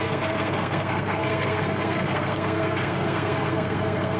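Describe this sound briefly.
Myford Super 7 lathe running in back gear, its change-gear train and lead screw power-feeding the carriage while a single-point tool cuts a 1.5 mm metric thread: a steady mechanical whine and gear noise.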